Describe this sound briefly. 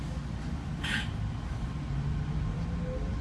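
Canada Line SkyTrain car running on elevated track, heard from inside the front car.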